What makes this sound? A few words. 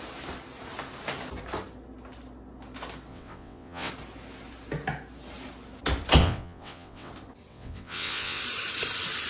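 water tap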